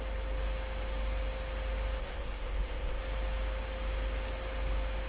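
Steady low electrical hum with a faint thin tone held at one pitch over light hiss: the recording's constant background noise, with no clicks or other events.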